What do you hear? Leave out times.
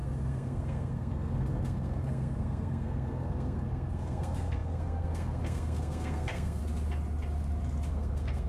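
Volvo B7TL bus's Volvo D7C diesel engine heard from inside the saloon while driving.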